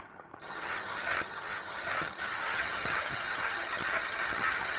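Fishing reel being cranked, a steady ratcheting whir of fine clicks that starts suddenly about half a second in: line being wound in against a fish on the hook, the rod bent over.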